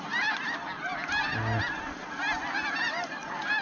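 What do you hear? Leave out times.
Snow geese calling in a dense, overlapping chorus of short, high honks, as from a large flock.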